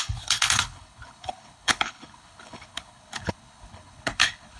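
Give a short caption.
Irregular clicks, snaps and scrapes of a Samsung Galaxy A02s's plastic back cover and midframe being pried apart by hand and handled on a rubber work mat.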